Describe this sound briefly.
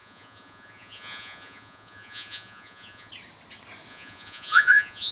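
Hand-fed lark chicks (Shirazi tarqa) giving begging chirps. A few faint chirps come first.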